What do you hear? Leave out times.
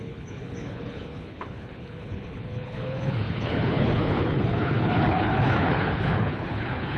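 Jet airliner passing.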